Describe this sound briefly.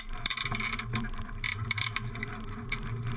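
Wind rumbling on the microphone of a bicycle-mounted camera, mixed with tyre and street noise as the cruiser bicycle is ridden.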